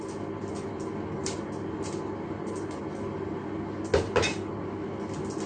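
Small metallic clinks from a chrome basin mixer tap and its flexible hot and cold connector hoses being handled as the hoses are screwed into the tap by hand, with two sharp clicks close together about four seconds in.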